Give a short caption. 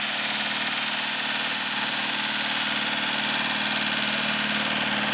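Two-cylinder 954 cc diesel engine of a mini crawler tractor running steadily at working speed, driving a Zanon TML 115 flail mulcher that is shredding brush.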